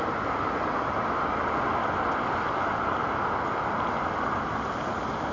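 Airbus A321-231's twin IAE V2500 turbofan engines heard from the ground as a steady, distant jet rumble while the airliner climbs away after takeoff.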